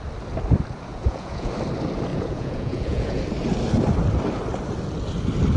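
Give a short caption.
Sea waves washing over shore rocks, with wind buffeting the microphone and a few short knocks.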